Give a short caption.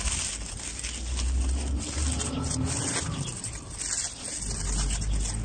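Aluminium foil crinkling and tearing as a foil parcel is pulled open by hand and with a fork, in irregular crackles, with a low rumble underneath.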